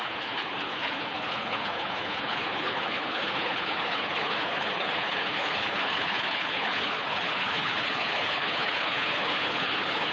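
Heavy downpour: a loud, steady, dense rush of rain.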